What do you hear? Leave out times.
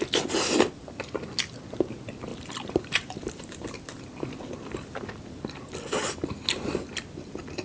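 A person eating roast chicken by hand: biting into the meat and skin and chewing, a run of short, irregular mouth sounds.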